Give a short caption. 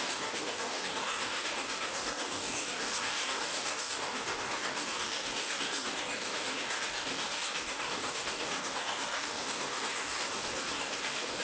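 Norfolk & Western Class J 611, a 4-8-4 steam locomotive, under way, heard on board: a steady hiss of steam with the rumble and clatter of the train on the rails.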